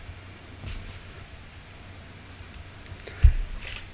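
Scattered faint clicks and taps, with one dull low thump about three and a half seconds in: handling noise close to a microphone, such as a phone or keyboard being worked.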